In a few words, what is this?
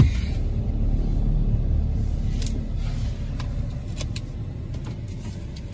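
pickup truck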